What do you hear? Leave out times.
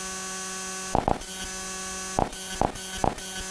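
Android TV interface navigation clicks from a Khadas VIM4 box, one short tick each time the selection moves.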